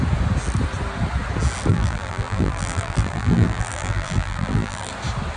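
Rubbing and handling noise from a camera microphone held close against a knee as the leg is moved, with faint scratchy sounds about once a second.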